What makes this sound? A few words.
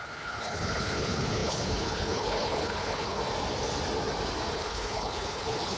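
freight train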